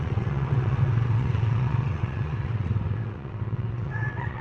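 A motor vehicle running steadily, a low engine hum under wind and road noise. Near the end a rooster crows, one drawn-out call.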